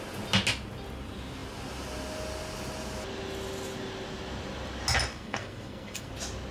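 Light scrapes and clicks of a metal spoon against a ceramic bowl and puffed rice cakes as peanut butter is scooped and spread: one short scrape about half a second in, then a cluster of scrapes and a sharp click near the end. A steady low room hum runs underneath.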